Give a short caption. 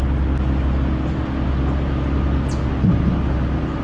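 A motor running steadily as a low, rumbling drone with a faint thin whine above it.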